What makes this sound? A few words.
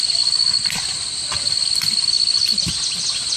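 weeding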